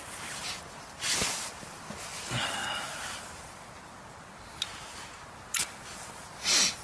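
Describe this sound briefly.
A ferro rod and striker being handled: two sharp clicks.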